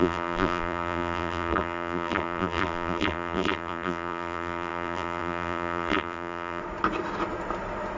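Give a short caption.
Kitchen knife chopping zucchini on a wooden cutting board.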